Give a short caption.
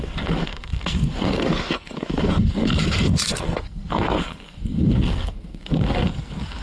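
Skis running through deep powder snow, a rushing swish that surges with each turn, mixed with wind buffeting the camera microphone.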